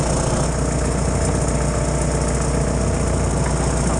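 Off-road 4x4's engine idling steadily.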